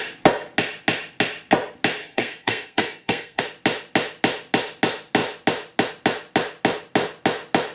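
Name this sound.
hammer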